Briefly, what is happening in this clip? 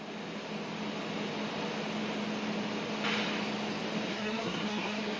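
Indoor shopping-mall ambience.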